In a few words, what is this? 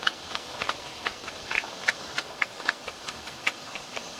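chisel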